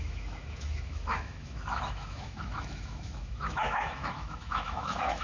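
Dogs play-fighting, giving a run of short barks and yips, with the loudest cluster about three and a half seconds in.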